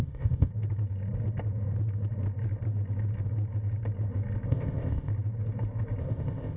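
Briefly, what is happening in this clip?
Loud, steady low rumble of road vibration and wind picked up by a handlebar-mounted GoPro Hero 2 in its housing while a bicycle is ridden along a street.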